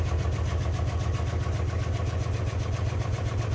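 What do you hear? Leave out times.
Beko AquaTech front-loading washing machine spinning its drum at high speed with a heavy hoodie inside: a loud, steady motor and drum rumble with a fast, even pulsing.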